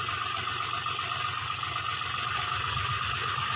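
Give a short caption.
John Deere 5050D three-cylinder diesel tractor engine running steadily under load as it puddles a flooded rice paddy, a low pulsing drone with a steady high whine above it.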